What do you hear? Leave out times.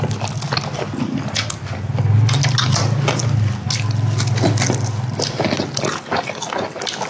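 Close-up eating sounds of roasted chicken being bitten and chewed: irregular wet mouth clicks and small crunches.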